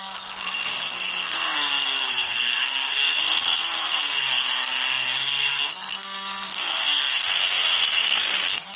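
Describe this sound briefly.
Handheld rotary tool (mini grinder) with a small cutting disc running and cutting into a fan's metal motor housing to trim away the bushing seat.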